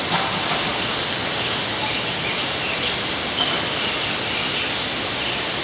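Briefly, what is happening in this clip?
Outdoor garden ambience.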